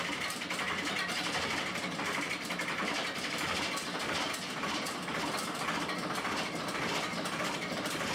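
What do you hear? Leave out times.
Large Peter Brotherhood multi-cylinder stationary engine running with a loud, fast, steady clatter, freshly started.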